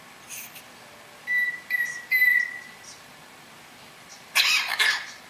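African grey parrot whistling three short notes at about the same pitch, the last one the longest. About four and a half seconds in comes a short noisy sound in two parts, the loudest thing here.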